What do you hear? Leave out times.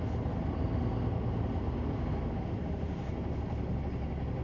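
Caterpillar C9 ACERT inline-six diesel of a 2003 Neoplan AN459 articulated transit bus, heard from on board, running with a steady engine hum.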